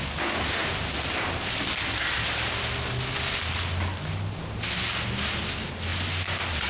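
Plastic bubble wrap crinkling and rustling in repeated bursts as it is pulled off a plasma torch and its leads, with a few sharp clicks near the end.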